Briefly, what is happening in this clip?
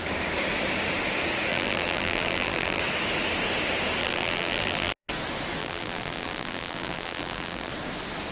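Heavy rain falling in a steady, dense hiss.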